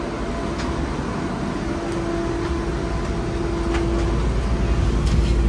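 A vehicle running: a steady rumble with a constant hum, the low rumble growing louder toward the end.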